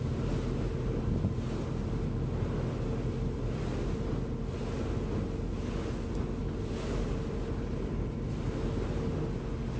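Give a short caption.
Commuter river ferry under way: its engines give a steady low drone with a constant hum, mixed with wind on the microphone and rushing water.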